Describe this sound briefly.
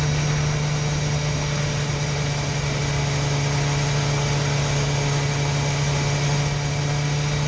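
Motorcycle engine running at a steady cruising speed, with wind and road noise. The engine note creeps up slightly.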